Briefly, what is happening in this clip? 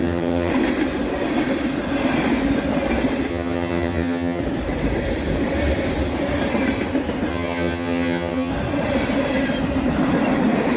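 Freight cars of a long mixed freight train rolling past: a steady rumble of steel wheels on rail, with repeated clacking as the wheels cross rail joints.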